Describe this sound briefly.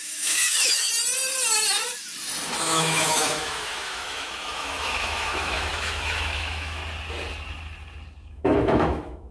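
Angle grinder with a cutoff disc cutting through a car's sheet-steel parcel shelf, its whine wavering up and down as the disc bites.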